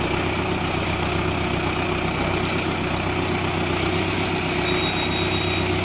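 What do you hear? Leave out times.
Small tractor's diesel engine running steadily at idle.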